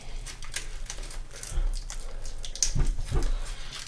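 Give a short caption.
Plastic shrink wrap on a DVD case being picked at with fingernails and torn open by hand, with scattered small crackles and clicks.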